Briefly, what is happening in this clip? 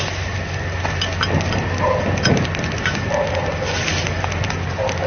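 Rice straw fire catching, with faint, irregular crackling as the straw burns.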